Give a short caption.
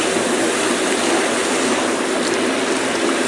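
Steady rushing noise of harbour water and wind.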